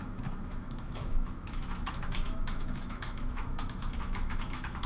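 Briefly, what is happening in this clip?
Typing on a computer keyboard: quick, irregular key clicks, fairly faint, over a low steady hum.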